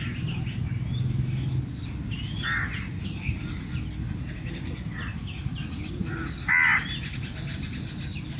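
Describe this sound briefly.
Crows cawing.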